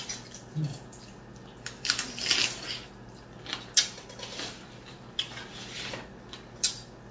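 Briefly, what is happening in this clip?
Blue crab shell being cracked and picked apart while eating.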